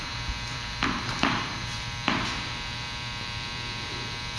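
Steady electrical hum made of several even tones, with three soft thuds about one, one and a half, and two and a quarter seconds in.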